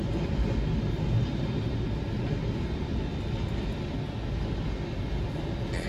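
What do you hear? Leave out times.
Freight train of tank cars rolling past at a level crossing: a steady low rumble of steel wheels on the rails, heard from inside a car's cabin.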